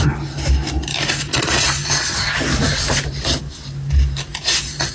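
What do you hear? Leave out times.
Colouring-book pages being turned and smoothed flat by hand: soft paper swishes and rubbing, several times.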